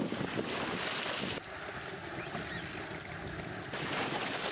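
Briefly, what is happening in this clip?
Wind buffeting the microphone and water rushing and slapping along the hull of a small sailing boat under way.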